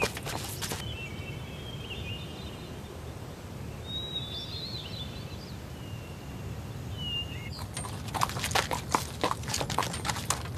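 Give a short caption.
Hooves of laden pack animals and people's footsteps clopping on a stony mountain path, with short bird chirps.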